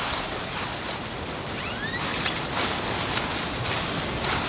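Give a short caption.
Grassland ambience.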